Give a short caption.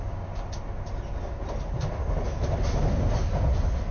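Inside a moving high speed passenger train: a steady low rumble of the wheels on the track, with scattered sharp clicks.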